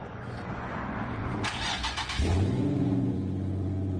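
Nissan 350Z's 3.5-litre V6 being started for the first time after a clutch install. It cranks for about two seconds, catches, flares up briefly in revs and settles into a loud steady idle, running with the Y-pipe removed so the exhaust is open just past the headers.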